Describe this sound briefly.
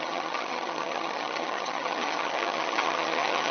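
Rain falling steadily in a thunderstorm, an even hiss with faint patters of drops.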